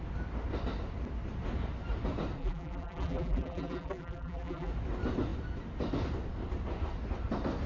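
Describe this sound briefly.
Kintetsu commuter electric train running at speed, heard from inside the driver's cab: a steady low rumble with repeated clickety-clack of the wheels over rail joints.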